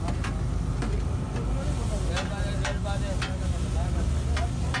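Metal spatula clanking and scraping on a large flat iron griddle as fried fish is chopped and pushed around for katakat. The clanks come irregularly, about two a second, over a steady frying sizzle.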